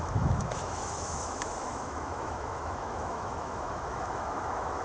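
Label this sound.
rustling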